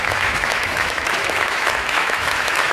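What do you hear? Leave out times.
Audience applauding in dense, steady clapping.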